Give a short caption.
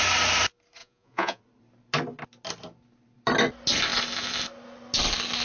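Metalworking sounds in short separate spells.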